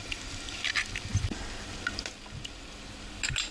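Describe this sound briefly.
Metal spoon stirring rice in water in a metal cooking pot, knocking and scraping against the pot's side in a run of sharp clicks.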